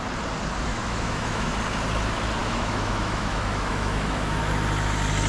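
Motor vehicle engine running with a steady low hum that grows a little louder after about a second.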